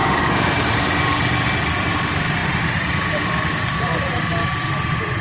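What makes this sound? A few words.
ambient noise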